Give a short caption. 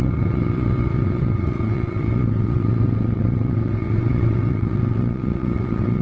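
Light aircraft in flight, its engine and propeller or rotor droning steadily: a low rumble with a steady high whine above it.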